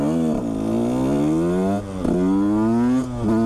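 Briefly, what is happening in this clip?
KTM 125 SX two-stroke single-cylinder engine accelerating hard under way, which rings out like singing.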